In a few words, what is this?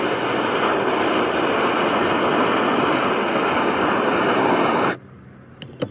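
gas torch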